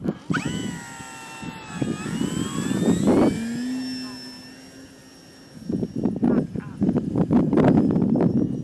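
Durafly Tundra RC plane's electric motor and propeller whining as it climbs away after takeoff, the pitch dropping as it passes and draws off. In the second half, gusts of wind rumble on the microphone.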